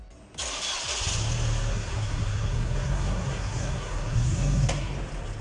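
GAZelle Business van's UMZ-4216 four-cylinder petrol engine cranked by the starter about half a second in, catching and running, a little louder as the van is eased forward under load. About four and a half seconds in, a single sharp click: the rear leaf spring settling into its seat.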